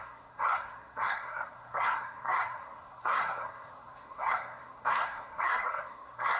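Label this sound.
guan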